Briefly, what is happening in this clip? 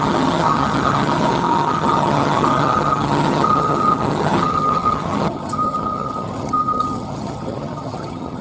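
Diesel engine of a heavy earthmoving machine running.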